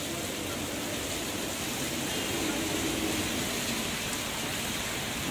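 Heavy rain falling steadily on a city street, an even hiss, with traffic passing on the wet road.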